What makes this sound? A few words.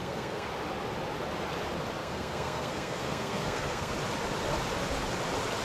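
stream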